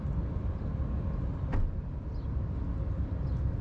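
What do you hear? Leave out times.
Wind buffeting the microphone as a steady low rumble.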